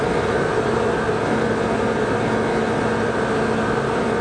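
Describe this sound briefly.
Electric rack-railway train running, heard from inside the front of the train: a steady whine of motors and gearing held on a few tones over the rumble of the wheels on the track.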